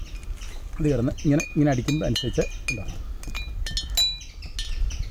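Hanging glass bottles clinking as they are knocked together: a series of sharp clinks, each ringing briefly, the loudest about three and a half seconds in.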